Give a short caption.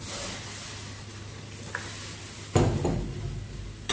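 A metal wok spatula and ladle scraping and clanking against a steel wok in quick irregular strokes, while noodles sizzle and fry underneath.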